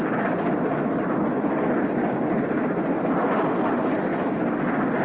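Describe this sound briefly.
NSWGR steam locomotive hauling a train, a continuous heavy rush of exhaust and running noise.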